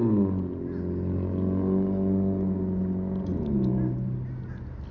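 Motorboat engine running, its pitch dropping as the revs fall about half a second in, holding steady, then dropping again near four seconds in as it eases off.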